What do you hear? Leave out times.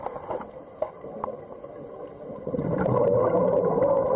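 Scuba diver breathing through a regulator underwater.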